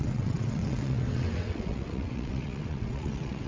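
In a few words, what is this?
road traffic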